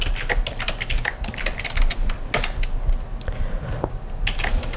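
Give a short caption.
Typing on a computer keyboard: clusters of keystrokes in short bursts, with brief pauses between them.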